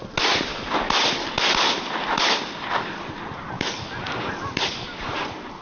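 A rapid volley of about seven shotgun shots from several hunters firing at flushing geese, the shots coming close together in the first two and a half seconds and then two more spaced out. Geese honk as the flock takes off.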